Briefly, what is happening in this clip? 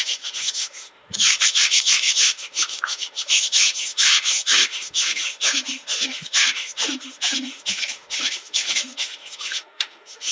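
Sandpaper rubbed quickly back and forth along a steel kitchen knife blade to sharpen it: a fast run of rasping strokes, broken by three short pauses.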